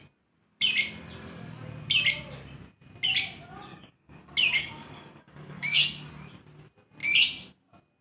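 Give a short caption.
Lovebird calling.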